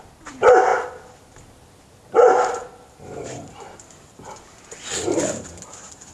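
A dog barking: two loud, sharp barks well under two seconds apart, then a softer, longer bark about four and a half seconds in.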